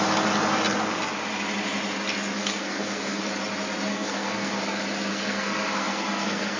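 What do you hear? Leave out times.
Sound decoder of a model railcar playing a steady diesel engine drone through a small onboard speaker.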